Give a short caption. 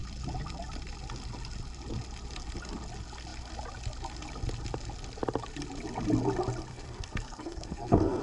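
Underwater sound recorded with the microphone below the surface.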